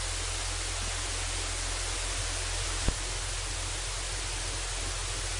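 Steady, loud static hiss over a low electrical hum from a live-cam audio feed, with a single sharp click about three seconds in.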